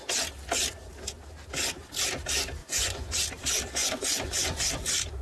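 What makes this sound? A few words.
nut tightening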